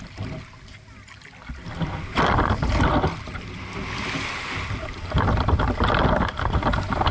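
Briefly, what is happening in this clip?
Small sailing dinghy's hull splashing and slapping through shallow surf and chop as it gets under way, with a rumble of wind on the microphone.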